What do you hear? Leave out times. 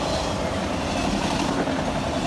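BNSF freight train passing close by.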